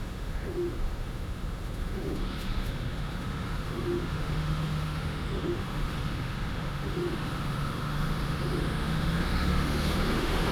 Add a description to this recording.
The streets of the morning, traffic sounds, bird, Binaural recordings